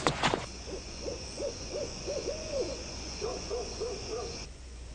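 Owl hooting in two quick runs of short hoots, over a steady high-pitched chorus of night insects that cuts off near the end.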